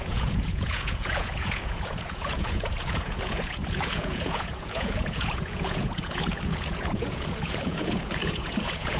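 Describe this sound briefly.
Water lapping and splashing against a kayak's hull, with wind rumbling on the microphone and frequent small ticks and splashes throughout.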